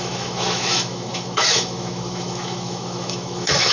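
A steady low hum with one short hiss about one and a half seconds in, then a clatter near the end as a wooden cutting board and a chef's knife are handled and set down on the counter.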